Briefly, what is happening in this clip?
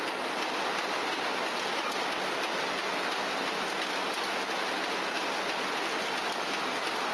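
Automatic silk reeling machine running, a loud, steady, dense mechanical noise without pauses.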